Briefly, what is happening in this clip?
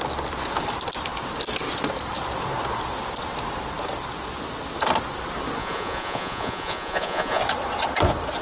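Scattered small clicks and light plastic rattles as wiring connectors are plugged into the back of a car's infotainment head unit, with a few sharper snaps.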